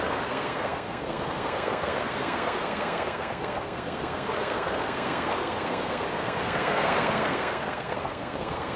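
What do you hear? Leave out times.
Surf of the Baltic Sea.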